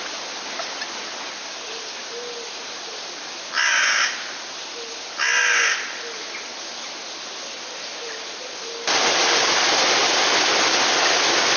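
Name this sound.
bird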